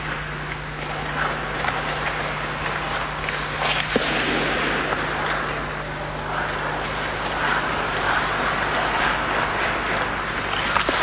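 Ice hockey skates scraping and gliding on rink ice, with a faint sharp knock about four seconds in and another near the end, over a low steady hum.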